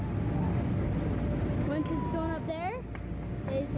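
Steady rumble of the inflatable bounce house's air blowers, with children's high voices calling and squealing over it, most clearly about two to three seconds in.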